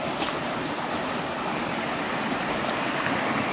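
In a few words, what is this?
stream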